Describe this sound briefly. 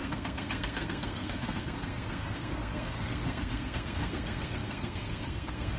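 Double-stack intermodal train's well cars rolling past: a steady rumble and rattle of steel wheels on rail.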